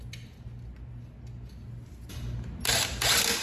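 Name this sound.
impact driver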